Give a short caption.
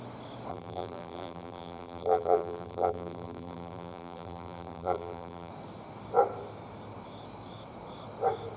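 Night chorus of crickets and other insects.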